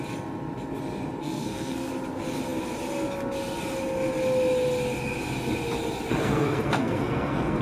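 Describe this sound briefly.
Regional Express train running, heard from inside the carriage: a steady rumble of wheels on track.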